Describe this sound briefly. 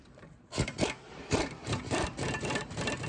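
Power impact gun driving a caliper mount bolt into the rear steering knuckle.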